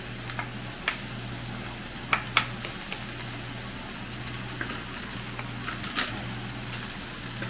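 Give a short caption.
Stir-fried noodles and vegetables sizzling in a nonstick pan while being tossed with a wooden spatula, with scattered sharp taps and scrapes of the spatula against the pan over a steady low hum.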